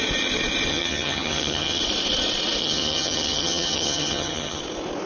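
Heavy-duty metal lathe turning a large metal gear blank, with the tool cutting and coolant running onto the work: a steady machining noise with a high hiss over the drone of the machine. The high hiss drops away near the end.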